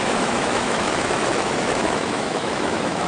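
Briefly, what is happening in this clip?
Wind rushing over a motorcycle-mounted camera on a Yamaha inline-four sport bike.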